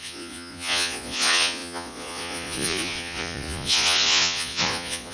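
Gift-wrapping paper being torn and crinkled by hand as a present is unwrapped, in several short rustling bursts, the loudest about one and a half seconds in and again around three and a half seconds in.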